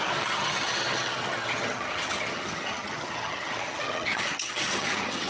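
Electric garage door opener running, a steady motor hum with the rumble of the door moving, and a few sharp clicks and knocks near the end. The door then fails to close, which the owner puts down to a faulty safety sensor.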